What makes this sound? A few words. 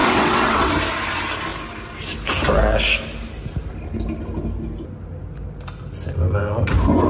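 toilet flush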